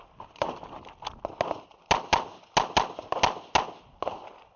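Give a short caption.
Pistol shots fired in quick pairs and strings, with short pauses between target arrays. A few hits on steel targets ring out briefly with a metallic clang.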